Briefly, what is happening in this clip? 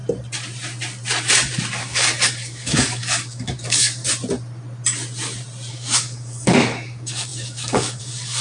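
A large riflescope being lifted out of its cardboard box and foam inserts: foam and cardboard rustling and scraping with scattered clicks and knocks.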